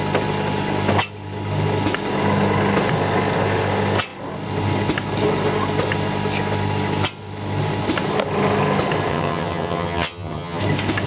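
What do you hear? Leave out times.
Two-head bottle filling and capping machine running: a steady motor hum and a high whine under frequent sharp clicks.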